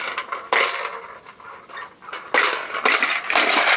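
A toddler's push-along popper toy being pushed across a hard floor, its plastic balls snapping against the clear dome in a run of sharp, clattering pops. There are about five uneven pops: one at the start, one just under a second in, then three close together in the second half.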